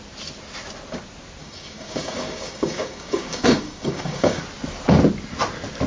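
Handling noise as someone returns to the telephone with a folder of papers: near-quiet room tone for about two seconds, then rustling and a run of clicks and knocks, the sharpest about three and a half and five seconds in.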